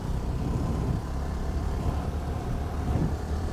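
Yamaha R15 V3's single-cylinder engine running steadily while riding, a continuous low hum under wind and road noise.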